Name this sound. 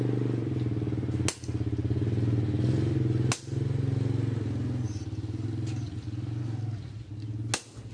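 hammer on anvil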